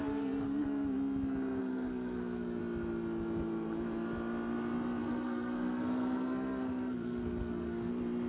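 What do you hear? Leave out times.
Triumph Daytona 675's three-cylinder engine at full racing effort, recorded on the bike itself. The revs rise and fall through the corners.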